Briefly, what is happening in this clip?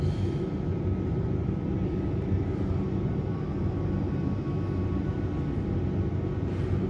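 Steady low rumble with a faint thin steady tone above it.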